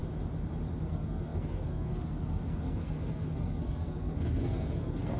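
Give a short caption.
Crane Pumps Sithe Envie chopper pump running with a steady low hum.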